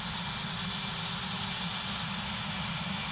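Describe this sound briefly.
Twin Williams FJ44 turbofan engines of a Cessna Citation CJ2+ business jet running at taxi power: a steady jet whine over a low rumble, growing gradually louder as the jet taxis closer.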